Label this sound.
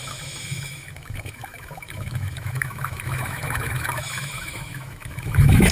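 scuba bubbles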